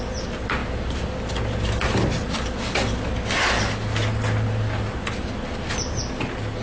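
Scattered light clicks and taps of thin spruce capstrip being handled and pressed into a wing-rib jig between clear plastic blocks, with a short rustle near the middle, over a steady low hum.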